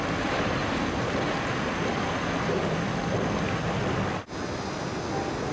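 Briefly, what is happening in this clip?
Tsunami surge water rushing steadily into a tidal lagoon, mixed with wind on the microphone.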